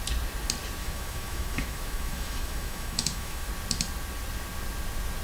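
A few light clicks of computer input, scattered and some in quick pairs, as a desktop is worked by mouse and keys. Under them runs a faint steady electrical hum.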